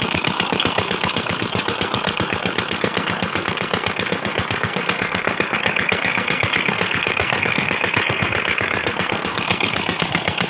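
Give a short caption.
16 hp single-cylinder 'Peter' diesel engine running a tubewell pump, with a steady, rapid, even exhaust beat. It is under pumping load but not straining.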